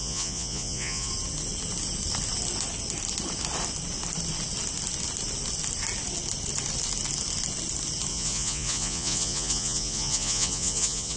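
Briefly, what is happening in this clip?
A steady high-pitched chorus of night insects.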